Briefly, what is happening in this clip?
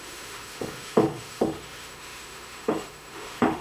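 Paper towel wiping shellac across the top of an Eastern red cedar box: about a dozen short, uneven rubbing strokes.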